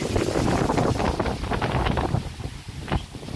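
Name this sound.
wind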